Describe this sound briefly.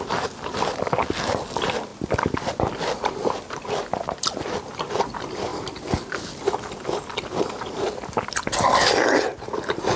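Close-miked biting and wet chewing of juicy yellow-rind watermelon flesh, a steady crackle of juicy crunches with three louder bites spread through.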